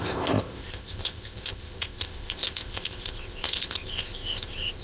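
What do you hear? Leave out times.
Marigold flower heads snapped off their stems by hand.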